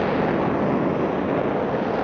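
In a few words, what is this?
jet engine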